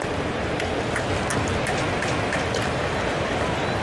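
Ballpark crowd murmur with one sharp pop shortly after the start, a 95 mph four-seam fastball smacking into the catcher's mitt. It is followed by a run of evenly spaced claps, about three a second, that stops near the end.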